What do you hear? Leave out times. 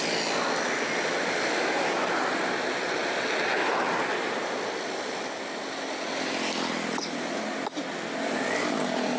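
Street traffic.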